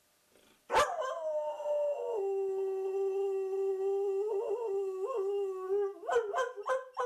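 Greyhound rooing: a loud, sudden howl that starts about half a second in, drops in pitch and is held steady for several seconds. It then breaks into a quick run of about six short roo notes near the end.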